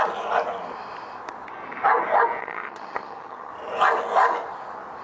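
A dog barking: three pairs of quick barks, about two seconds apart.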